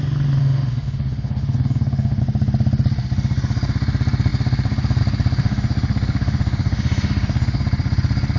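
Off-road vehicle engine running at low speed with a steady, rapid, even firing pulse.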